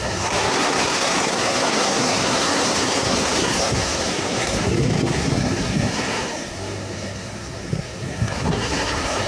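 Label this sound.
wind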